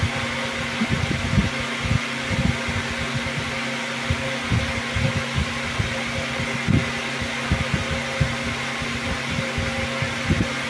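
Steady hum and whir of a running motor-driven appliance, with scattered soft low thumps.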